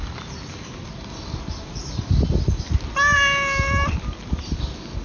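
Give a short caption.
A feral tabby cat meowing loudly for attention.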